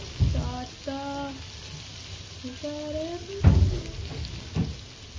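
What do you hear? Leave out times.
Sliced onions, bell peppers and carrot strips sizzling in hot oil in a pan, a steady hiss.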